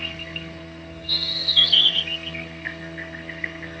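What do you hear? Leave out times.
Wordless whistling in long rising and falling phrases with warbling trills.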